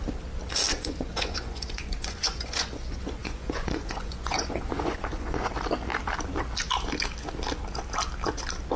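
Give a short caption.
A person biting into, sucking on and chewing marinated raw shrimp, close to a clip-on microphone: wet crunches, sucks and smacks coming at irregular intervals.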